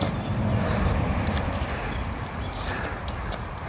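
Cardboard boxes scuffing and scraping over asphalt as a small child drags and carries them, with a few light taps from footsteps, over a low steady rumble of outdoor wind and traffic.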